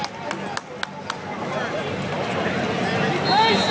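Five sharp claps in quick succession, about four a second, in the first second and a half, followed by the chatter of voices in the arena.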